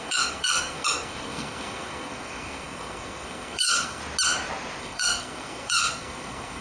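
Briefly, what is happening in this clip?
Squeaker in a plush squirrel toy, squeaked by a Cavachon puppy biting down on it: short, sharp squeaks, each dipping slightly in pitch.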